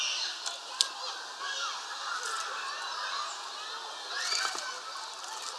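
Wild birds chirping and calling, many short calls overlapping throughout, with a sharp click about half a second in.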